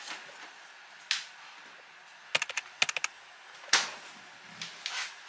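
Refrigerator door and a small glass bottle being handled: a quick run of sharp clicks and clinks about two and a half seconds in, then one louder knock a second later, with soft rustling in between.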